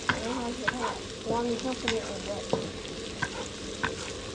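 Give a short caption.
Food frying and sizzling in a hot pan while a spatula stirs it.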